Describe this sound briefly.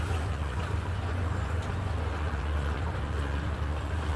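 Front-loading washing machine running a delicate wash: the drum turns slowly, tumbling wet laundry with water sloshing over a steady low motor hum.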